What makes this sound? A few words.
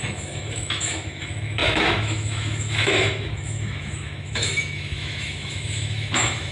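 toys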